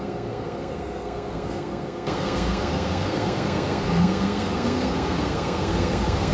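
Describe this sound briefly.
City bus interior: the engine idles with a steady hum and whirring fans while the bus stands at a stop.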